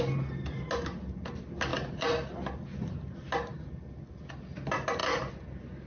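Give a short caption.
Irregular metallic clicks and taps of a long socket driver working a nut through the plastic air-filter housing of a small four-stroke generator engine, loosening the housing.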